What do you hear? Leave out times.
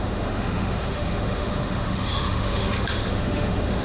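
A fishing boat's engine running steadily under way, with water rushing past the hull.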